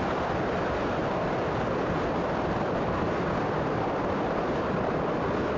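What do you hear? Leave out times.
Steady loud rush of wind and tyre noise from a Qulbix Raptor electric bike riding at speed on asphalt, even and unbroken throughout.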